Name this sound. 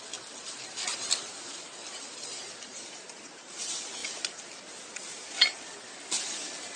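leaf rustling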